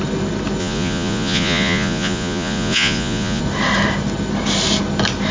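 Mostly quiet, with a few faint scratchy swishes of a paintbrush working paint in a small metal watercolour tin, and one sharp click a little past halfway.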